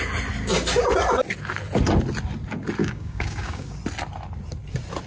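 Handling sounds in a car's interior: a heavy door-like thump about two seconds in, then scattered knocks and rustling as things are moved around on the back seat.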